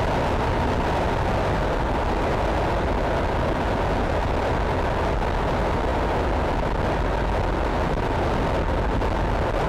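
Armstrong MT500 military motorcycle's single-cylinder four-stroke engine running loud and steady at road speed, mixed with wind rushing over the microphone.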